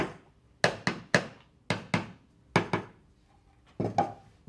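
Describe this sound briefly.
A steel hammer tapping the wooden parts of a small mortise-and-tenon box together: sharp knocks on wood, mostly in pairs and threes.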